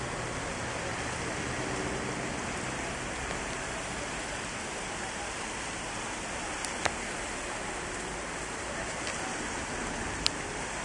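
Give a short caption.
Steady rushing of a river in flood: fast, muddy floodwater flowing hard through the channel.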